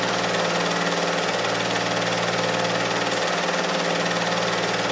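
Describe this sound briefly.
Steady mechanical hum, as of a running motor.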